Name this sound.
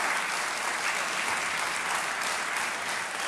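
applause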